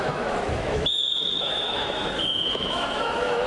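A referee's whistle blown in one long, steady blast of about two and a half seconds, starting about half a second in and dropping slightly in pitch partway through, stopping the wrestling bout. Crowd chatter continues underneath.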